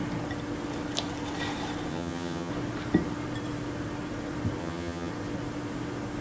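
Steady low mechanical hum, like a running appliance or fan, with a few faint clicks over it.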